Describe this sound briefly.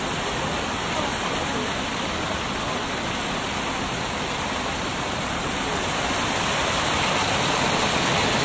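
Small garden waterfall pouring over rocks into a koi pond: a steady rush of falling water.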